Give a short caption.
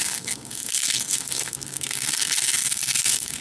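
Ice cracking slowly: a dense, irregular run of crackles and sharp snaps.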